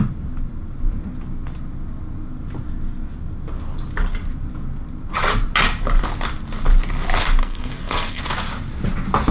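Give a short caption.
Paper, cardboard and plastic packaging of sealed trading-card boxes being handled, crinkled and torn open.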